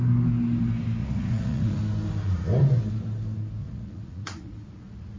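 Nylon cable tie pulled tight around a rubber hose: a short rising zip about halfway through, then one sharp click over a second later, over a low steady hum.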